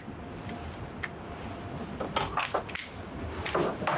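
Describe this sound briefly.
Kitchen prep.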